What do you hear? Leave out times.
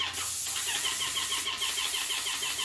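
X9 airless paint sprayer running under load as paint is sprayed from the gun: a rapid, even pump chatter under a steady high hiss of atomised paint.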